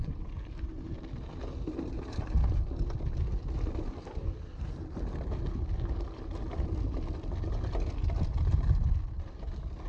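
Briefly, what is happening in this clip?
Orbea Alma mountain bike ridden fast over rocky desert singletrack: tyre noise and the bike rattling over rock, with an uneven, surging low rumble of wind on the camera microphone and a few sharp clacks of rock strikes.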